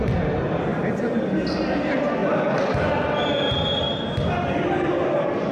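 Echoing chatter of players and spectators in a sports hall between volleyball rallies, with a few scattered thuds of a volleyball hitting the wooden floor. A short high referee's whistle sounds a little past the middle.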